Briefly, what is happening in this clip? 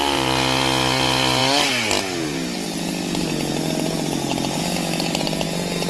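Two-stroke chainsaw, a clone of the Husqvarna 395, running at high revs under load as it saws through a thick log. Its pitch wavers and sags as the chain bites.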